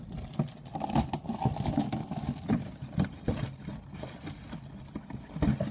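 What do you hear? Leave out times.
A cardboard headphone box with a plastic window being handled.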